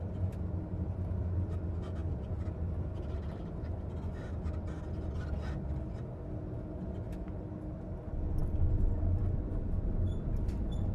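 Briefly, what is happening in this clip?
Engine of a vintage coach running at a steady low drone while it drives.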